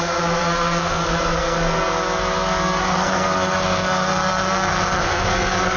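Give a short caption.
DJI Phantom 3 Professional quadcopter hovering close by, its four motors and propellers giving a steady, even buzz.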